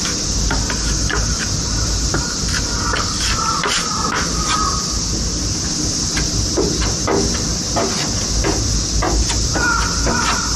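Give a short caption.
A putty knife scraping and clicking as polyester body filler is scooped off a plastic mixing board and spread over dents on a steel engine lid.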